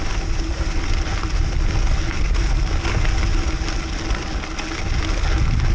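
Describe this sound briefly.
Mountain bike tyres rolling over a dirt fire road at riding speed, with wind on the action camera's microphone making a steady low rumble.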